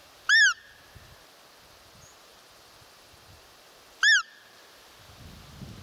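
Roe deer call (a hunter's squeak call) blown twice, about four seconds apart: two short, loud squeaks, each rising then falling in pitch, imitating a doe's squeak to lure a rutting roe buck.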